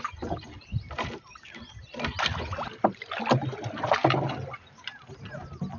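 A fishing net hauled by hand over the side of an outrigger boat: irregular splashes and dripping water with short knocks and rustles of the net against the hull.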